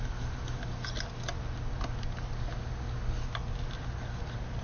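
Small plastic clicks and ticks as an ignition coil pack's electrical connector is handled and pushed onto its terminal, not yet latched, over a steady low hum.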